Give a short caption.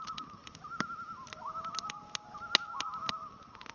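Wavering, rapidly warbling animal calls, repeated in four or five phrases, over many sharp crackling clicks.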